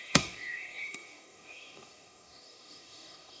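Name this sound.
hatchet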